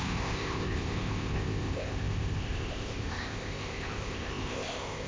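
Low, steady rumble of a car's engine running close by, easing off slightly, with faint voices in the background.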